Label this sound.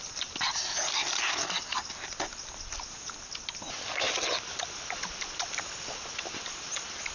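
animal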